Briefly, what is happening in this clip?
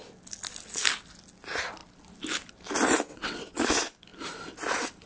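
A person biting into a hamburger (a mushroom bulgogi Whopper) and chewing it close to the microphone.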